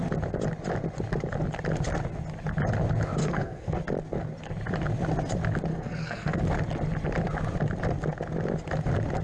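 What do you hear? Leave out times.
Mountain bike descending a rough dirt trail at speed: a steady low rumble of knobbly tyres over the ground, with constant rapid rattling and knocking as the bike hits roots and stones.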